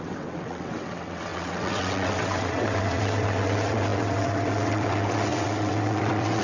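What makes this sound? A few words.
motorboat engine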